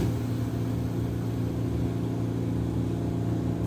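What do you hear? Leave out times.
Steady hum of a home oxygen concentrator's compressor running. About half a dozen sharp clicks and taps are scattered through it.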